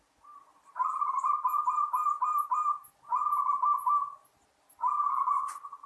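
Zebra dove (perkutut) singing: three phrases of fast, rolling coos, the first about two seconds long and the other two shorter.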